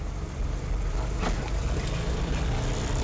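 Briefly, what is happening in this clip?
Car rolling slowly over a rough dirt lane, heard from inside the cabin as a steady low rumble of engine and tyres.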